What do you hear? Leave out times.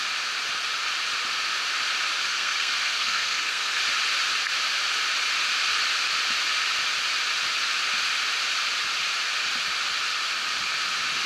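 Heavy storm rain pouring down, a steady unbroken hiss.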